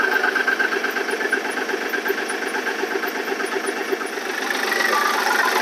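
Kioti DK6010SE tractor's diesel engine idling steadily at about 1,000 rpm, freshly started after its 50-hour engine and hydraulic oil change.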